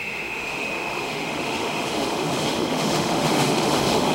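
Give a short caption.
Passenger train running, heard from inside the carriage.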